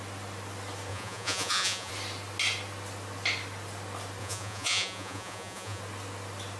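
Four light clinks of a spoon knocking against the jug's spout and the metal mould tray while batter is poured, over a steady low hum.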